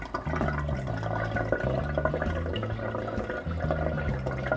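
Filtered cold brew coffee trickling in a thin, steady stream from a paper coffee filter into coffee in a clear container.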